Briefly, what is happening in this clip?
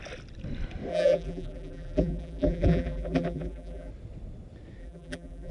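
Water slapping against a plastic fishing kayak's hull under a low rumble, with several sharp knocks and thumps of gear on the hull as a hooked fish is brought alongside.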